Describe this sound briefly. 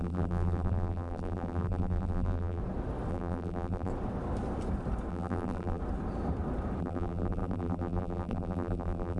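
Steady road and engine noise inside the cabin of a moving vehicle, with a faint whine that slowly falls in pitch.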